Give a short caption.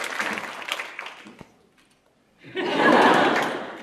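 Theatre audience applauding, dense steady clapping.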